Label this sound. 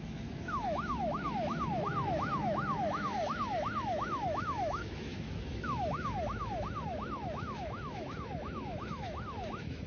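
ambulance siren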